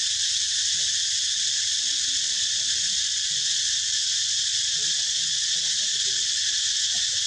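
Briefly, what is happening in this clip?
Steady, unbroken high-pitched chorus of insects humming in the trees, with faint low murmurs now and then underneath.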